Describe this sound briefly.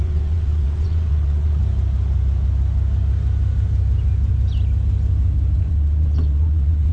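GMC Sierra 2500HD's 6.0-litre Vortec gas V8 idling steadily, low-pitched and even.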